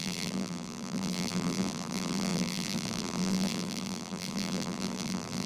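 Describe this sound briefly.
Milling cutter on a horizontal milling machine's arbor cutting metal on the side of a T-nut blank, a steady pulsing grind with chips coming off.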